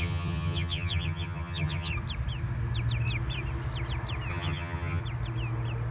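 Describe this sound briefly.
Young poultry, half-grown chicks and White Runner ducklings, peeping: many short high chirps scattered throughout, over a steady low hum.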